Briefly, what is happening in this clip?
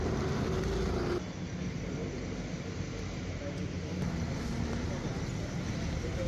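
A fire engine's engine running steadily, with people talking in the background.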